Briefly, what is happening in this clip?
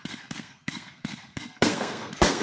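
Super Mom 191-shot consumer firework cake firing.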